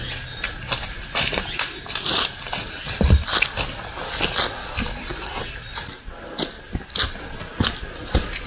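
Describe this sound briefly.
Footsteps of people walking on a dirt forest trail covered in dry leaves.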